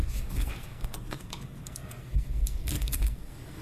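Irregular light clicks of typing on a computer keyboard, in short flurries, with a few low bumps underneath.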